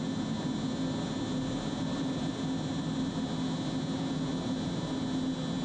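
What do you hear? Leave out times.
MultiCam 5000 Series CNC router running with its spindle and dust extraction on, routing a sheet of plywood: a steady high whine over a low hum.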